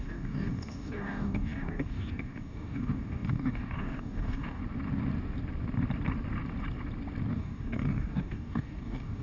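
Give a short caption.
Kayak being paddled on a calm river: a steady, muffled low rush of water and wind on the boat-mounted camera, with the paddle blades splashing in now and then.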